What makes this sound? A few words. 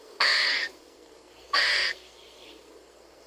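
animal call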